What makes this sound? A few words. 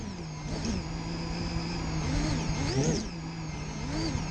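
quadcopter motors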